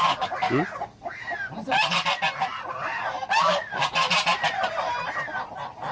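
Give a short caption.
African goose honking loudly and repeatedly, call after call, as it is held after being caught by hand: the distressed crying of a restrained goose.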